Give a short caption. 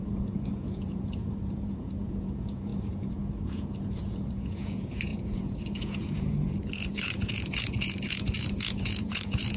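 British Army G.S.T.P. mechanical pocket watch ticking steadily and fast.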